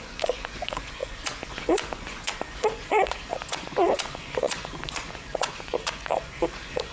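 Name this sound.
puppy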